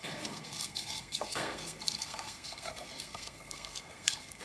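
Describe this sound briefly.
A metal spoon stirs and scrapes in a ceramic bowl of sweet-sour salad dressing.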